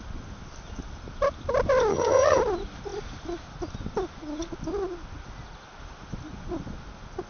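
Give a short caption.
Low rumbling noise with indistinct voices.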